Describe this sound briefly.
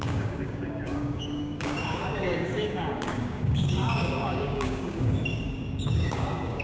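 Badminton drill on a wooden court: repeated sharp racket hits on the shuttlecock, with footfalls and short high shoe squeaks on the floor, echoing in a large hall.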